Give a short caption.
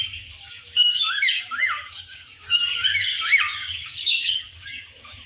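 Rose-ringed (Indian ringneck) parakeet chattering in a run of squawks, chirps and quick rising and falling whistled calls, in a good mood.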